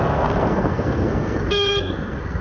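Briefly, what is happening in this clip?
Motorcycle engine running under way from the rider's seat, its note shifting up and down with the throttle.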